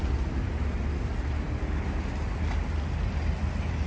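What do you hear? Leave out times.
Steady low rumble of wind buffeting the microphone and bicycle tyres rolling on asphalt while riding.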